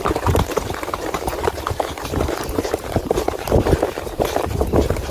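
Horse's hooves striking a dirt trail while ridden, a quick, uneven run of thuds several times a second.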